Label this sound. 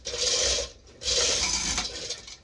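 metal parts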